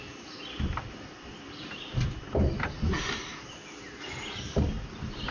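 Dull metal knocks and clunks of a Yamaha 115 outboard's lower unit being pushed up against the midsection while its driveshaft is worked into place: three main thuds, the loudest about two and a half seconds in.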